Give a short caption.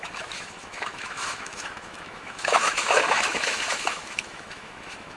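White-tailed deer hooves stepping through wet mud, shallow puddles and dry leaf litter: scattered squelches and crackles.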